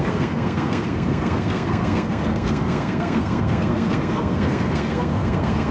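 Tram running along its track, heard from inside the car: a steady, loud noise of wheels on rails with a few faint clicks.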